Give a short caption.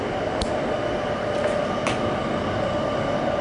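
Kintetsu electric train running, heard from inside the passenger car: a steady rolling noise with a constant hum and a few faint clicks.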